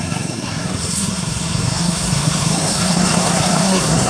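A steady low mechanical rumble, like an engine running, getting a little louder over the last couple of seconds, with thin steady high whines above it.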